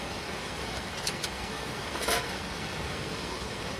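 Split logs burning in an open campfire: a steady hiss with a few sharp crackles and pops, two close together at the start, two more just past a second in, and the loudest a little after two seconds.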